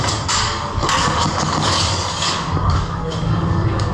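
Airsoft guns firing: a quick run of sharp snaps about a second in, with scattered single cracks and thuds around it.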